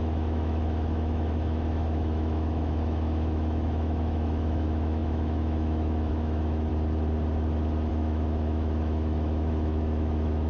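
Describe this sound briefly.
Light aircraft's engine and propeller droning steadily in flight, heard from inside the cabin: a strong low hum with a stack of steady tones above it, holding constant throughout.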